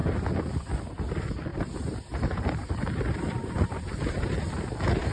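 Train running at speed: a loud, steady rumble of the train mixed with heavy wind buffeting the microphone.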